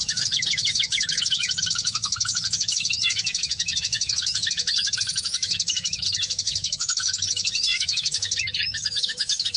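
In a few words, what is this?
white-eye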